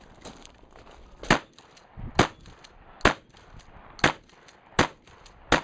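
Six gunshots from a shouldered long gun, fired about a second apart, the last three a little quicker.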